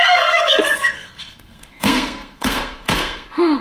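Laughter, then three hammer blows about half a second apart on walnuts sitting in a cardboard egg carton, cracking the shells.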